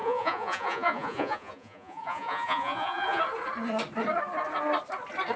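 A flock of domestic chickens clucking, their short calls overlapping, with a brief lull about one and a half seconds in.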